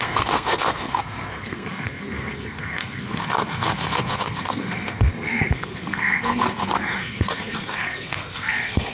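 Garlic cloves being grated on a flat stainless-steel hand grater: bursts of quick rasping strokes, pausing and starting again.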